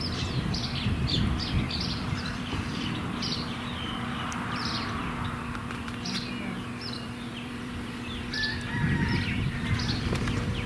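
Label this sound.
bird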